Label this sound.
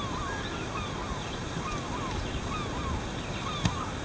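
bird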